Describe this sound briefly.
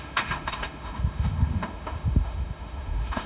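Metal tent-frame poles knocking and clanking as they are handled and fitted together, a few sharp clanks scattered through.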